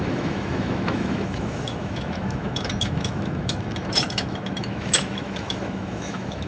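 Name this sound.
turnbuckle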